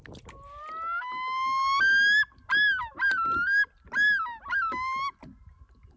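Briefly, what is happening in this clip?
A pair of common loons calling: long held wailing notes that step upward, two voices overlapping.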